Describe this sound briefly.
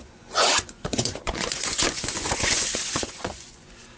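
Cardboard trading-card boxes being handled: several short scrapes and light knocks of cardboard.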